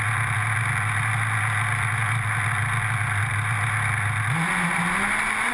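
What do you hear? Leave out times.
Small single-cylinder two-stroke engine of a radio-controlled car, heard from a camera mounted on the car. It idles steadily.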